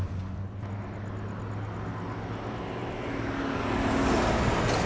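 Street traffic: a motor vehicle passing close over a steady low rumble, its rushing noise swelling to its loudest about four seconds in and then easing.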